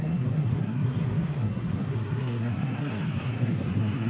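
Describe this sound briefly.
Heavy traffic jam of motor scooters and cars: many small motorcycle engines idling and creeping forward close by, a steady low engine noise.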